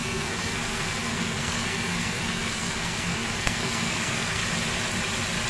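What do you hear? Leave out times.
Fish and tomatoes sizzling in a frying pan over a steady low hum, with a few light knocks of the spatula against the pan.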